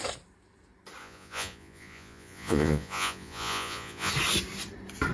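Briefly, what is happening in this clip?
Cardboard shipping box being opened and unpacked by hand: tearing and scraping of tape and cardboard with sharp clicks.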